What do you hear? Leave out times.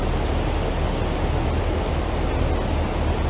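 Steady outdoor background noise: an even low rumble with a hiss over it, with no distinct events.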